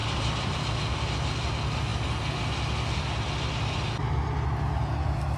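Combine harvester running steadily in a wheat field, a continuous low engine rumble with no distinct strokes.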